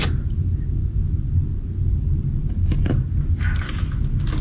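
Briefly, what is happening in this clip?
Scattered clicks and light rattles of hands working on parts in a car's engine bay, over a steady low hum.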